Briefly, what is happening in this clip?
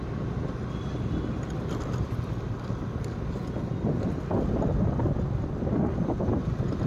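Steady vehicle and road noise with a low rumble, heard from a vehicle moving along a city road.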